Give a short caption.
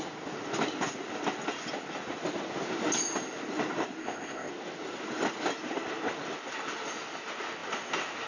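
R46 New York City subway cars pulling out and accelerating past.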